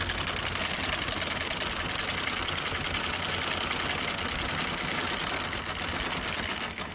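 Maxwell RC10 electric vertical windlass running, hauling anchor chain in over its gypsy with a fast, steady rattle of links over the motor's hum; near the end the rattle grows coarser, then it stops suddenly. The clutch is too loose and needs tightening.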